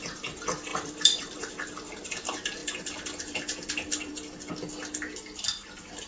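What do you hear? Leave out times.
A German Shepherd eating cake off a plate: wet licking and chewing, with the plate clicking and scraping against the floor.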